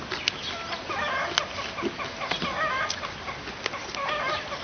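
Hens clucking in short, scattered calls. A few sharp snaps come as fresh pea pods are split open by hand.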